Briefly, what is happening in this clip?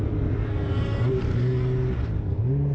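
2016 Polaris RMK 800 snowmobile's two-stroke twin engine, fitted with a Bikeman aftermarket exhaust can, running under throttle while riding. The revs rise and fall over and over.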